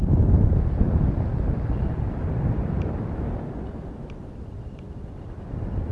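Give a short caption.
Wind buffeting the microphone of a camera hanging on a high-altitude balloon's flight line.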